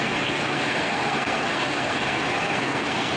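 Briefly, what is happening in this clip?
Steady engine and road noise from an ambulance driving slowly toward the listener, with no siren sounding.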